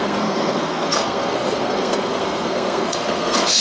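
Steady engine and road noise heard inside a moving car's cabin, with a few light ticks.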